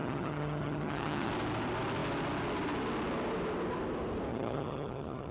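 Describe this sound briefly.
Heavy truck's diesel engine running very loud, with a steady low engine note.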